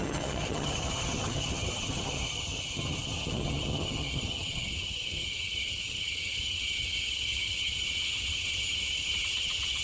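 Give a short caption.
Night-time jungle insect chorus of crickets and katydids: a dense, steady, high-pitched pulsing drone.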